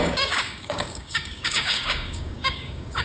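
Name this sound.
zebra finch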